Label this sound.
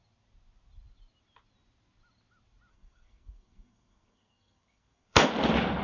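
rifle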